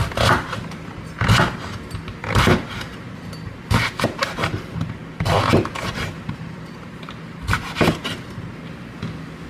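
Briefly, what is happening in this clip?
Kitchen knife cutting through eggplant onto a wooden cutting board.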